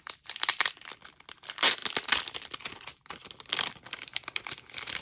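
Plastic packaging crinkling and crackling as it is handled, in irregular bursts, loudest about two seconds in and again a little later.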